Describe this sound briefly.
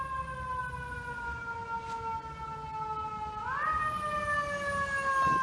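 Fire engine siren wailing as the truck approaches. Each cycle rises quickly in pitch.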